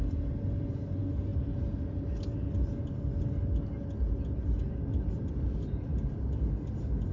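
Steady low rumble of a car's engine and tyres heard from inside the cabin while driving, with a faint steady hum that fades out about halfway through and a few light rattles.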